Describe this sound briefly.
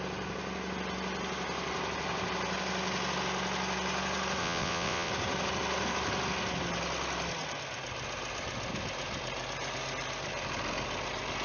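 John Deere 4630 tractor's 6.6 L six-cylinder diesel engine running steadily.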